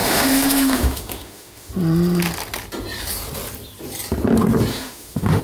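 Crisp puffed crackers rustling and clattering as they are handled, then a plastic storage jar's lid pressed on with a sharp click about five and a half seconds in.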